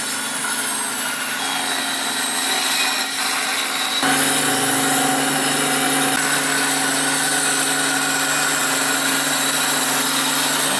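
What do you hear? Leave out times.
Large handheld circular saw running under load as it rips lengthwise through a thick hardwood slab, a steady motor whine over the hiss of the blade cutting.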